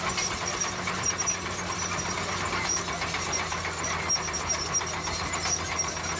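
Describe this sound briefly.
Bulldozer's diesel engine running steadily under work.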